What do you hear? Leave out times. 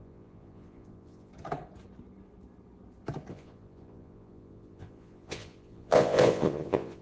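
A few soft knocks.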